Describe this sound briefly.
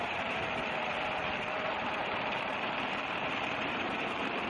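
Yamaha XT250's single-cylinder four-stroke engine running at cruising speed, heard through a dense rush of wind and road noise.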